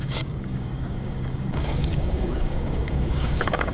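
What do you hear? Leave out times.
A series of sharp cracks and clicks from a cooked crab's shell being bitten and broken while eating.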